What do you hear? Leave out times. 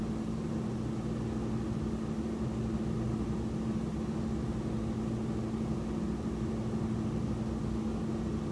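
A steady low hum with a light hiss, unchanging throughout.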